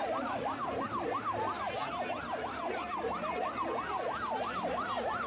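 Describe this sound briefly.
Emergency vehicle siren in a fast yelp, its pitch sweeping rapidly up and down without a break.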